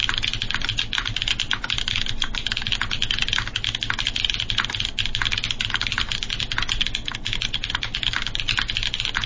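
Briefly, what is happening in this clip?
Steady, fast typing on a SINGAKBD Unikorn mechanical keyboard: a dense, unbroken run of key clicks from lubed Creamsicle switches in a full aluminium plate under GMK keycaps.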